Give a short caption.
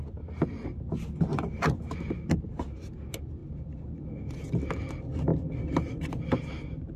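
Scattered, irregular clicks, taps and light scraping as a twisted seatbelt strap is worked with a nail file and fingers through its plastic shoulder guide loop to flatten the webbing.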